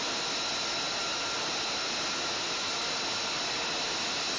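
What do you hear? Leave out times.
F-35A's Pratt & Whitney F135 turbofan running on the ground: a steady rush of jet noise with a high whine of several held tones on top.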